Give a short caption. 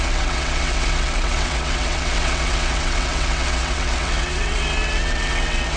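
Outboard motor of a ski boat running steadily at towing speed, with rushing wind and wake noise.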